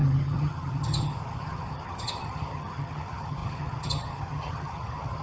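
Three computer mouse clicks, short and sharp, each a second or two apart, over a faint low hum.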